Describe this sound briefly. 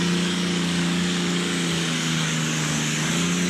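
Challenger pulling tractor's engine held at high revs under load during a pull.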